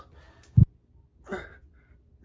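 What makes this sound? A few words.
breathing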